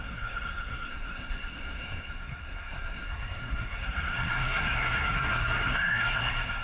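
Small dive boat's engine running under way: a low rumble with a steady high whine over it, growing louder in the second half and cutting off suddenly just before the end.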